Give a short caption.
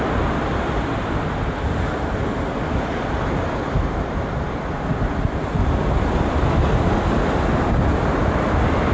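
Ocean surf washing onto a beach, mixed with wind buffeting the microphone in a steady, rushing noise that rises and falls irregularly.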